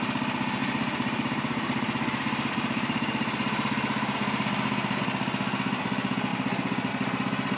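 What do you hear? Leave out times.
Gas engine of a Woodland Mills HM130MAX portable bandsaw mill running steadily.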